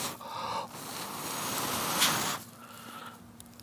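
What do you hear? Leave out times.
Blowing into a wooden dish of smouldering leaves to fan the ceremonial smoke.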